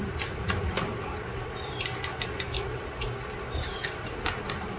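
Steamed blue crab shell cracking apart by hand and being eaten: a scatter of sharp cracks, snaps and crunches in short clusters, over a steady low hum.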